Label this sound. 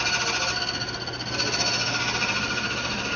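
mechanical rattle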